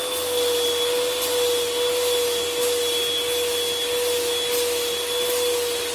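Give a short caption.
Vacuum cleaner running steadily, its wand held against a cat's fur to suck up loose hair and fleas; the motor gives a steady whine over the rush of air.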